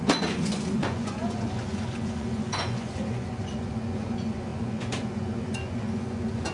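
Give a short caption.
Steady commercial-kitchen drone with sharp metal knocks and clinks from noodle strainers, pots and bowls.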